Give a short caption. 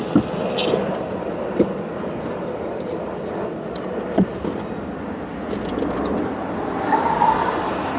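Scattered sharp clicks and knocks inside a car's cabin.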